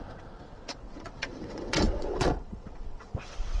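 Metal equipment-cabinet hardware being handled: a sharp click, then scattered small clicks and two louder clunks about two seconds in, as the hinged command board on its gas struts is moved.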